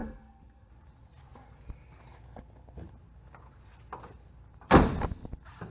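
Sharp click of a Toyota Land Cruiser Prado's rear side-window latch being worked by hand just after the start, a few light handling ticks, then one loud door slam about four and a half seconds in.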